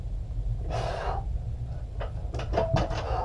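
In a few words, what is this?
breathing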